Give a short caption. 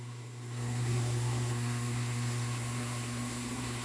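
Spray booth ventilation fans running with a steady low hum.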